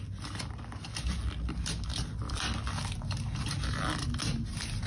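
Hands handling paper and packaging, with rustling and crinkling and three sharp clicks.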